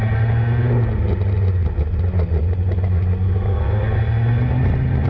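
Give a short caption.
Racing kart engine running hard around a track, its pitch climbing as it accelerates and falling as it slows.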